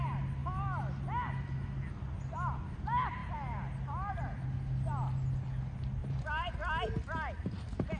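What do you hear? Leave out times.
Hoofbeats of horses cantering over sand arena footing, with voices in the background.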